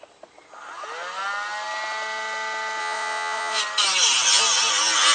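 Handheld electric rotary tool with a small disc spinning up about a second in and running with a steady high whine. About four seconds in the disc bites into the steel end of a Harley-Davidson Street 750 exhaust silencer, grinding at the weld that holds the baffle, and the motor's pitch drops under the load.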